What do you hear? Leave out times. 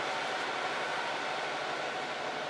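KiHa 40 diesel railcar heard from inside the cabin, its engine and running gear making a steady drone.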